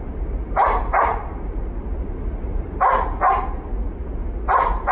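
Dog barking in pairs: three quick double barks, about two seconds apart.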